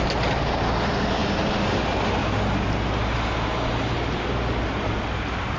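Distant GE C40-8 diesel locomotive giving a low, steady rumble as it approaches, with wind on the microphone.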